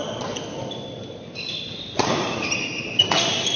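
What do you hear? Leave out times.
Badminton rally: sharp racket strikes on the shuttlecock, shoes squeaking on the court floor, and players' voices.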